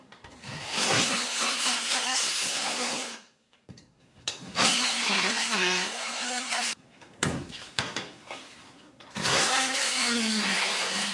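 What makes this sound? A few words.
oscillating multi-tool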